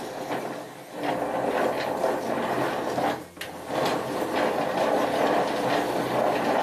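Bicycle sprocket and pulley reduction drive spun by hand, running with a steady whirring rattle. It briefly dies down about three and a half seconds in and is spun up again. The sprocket has just been hammered straight, and the spin checks that it runs true.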